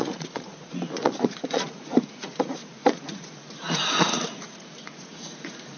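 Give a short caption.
Irregular knocks, taps and clatter of fishing rods being handled and pushed into an SUV's back seat.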